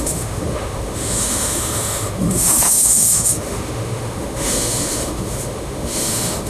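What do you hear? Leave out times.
Black Sharpie marker drawing on paper: soft, scratchy pen strokes.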